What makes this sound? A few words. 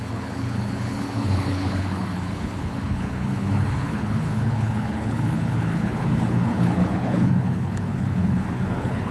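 engine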